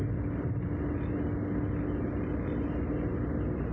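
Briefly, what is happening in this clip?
Car driving steadily at speed on a smooth highway: even engine and tyre noise with a faint steady hum.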